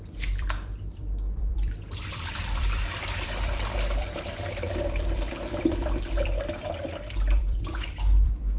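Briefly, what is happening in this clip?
Rice being washed by hand in a metal pot at a stainless steel sink.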